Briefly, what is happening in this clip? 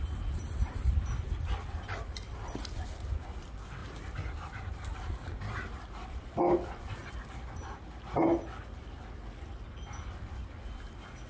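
Two dogs, a German Shorthaired Pointer and a black Labrador, playing rough with each other.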